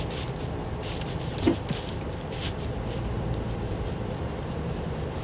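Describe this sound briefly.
Car driving along a city street: a steady low rumble of engine and road noise, with a few light clicks.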